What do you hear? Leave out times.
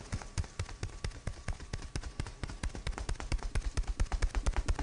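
Rapid hand percussion on a bare back.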